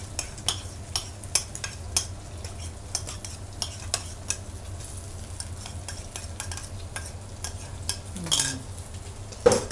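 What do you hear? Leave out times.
A metal spatula scrapes and taps against a wok as crispy pork belly and minced garlic are stir-fried. Under the many irregular clicks runs a steady sizzle of hot fat.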